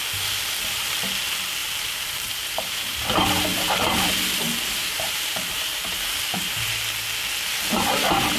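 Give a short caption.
Sliced mixed vegetables sautéing in hot olive oil in a frying pan, a steady loud sizzle, while a wooden spoon stirs them.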